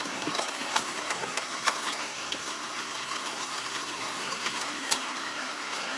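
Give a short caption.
Yanmar crawler tractor's diesel engine running steadily as the tractor drives across the field.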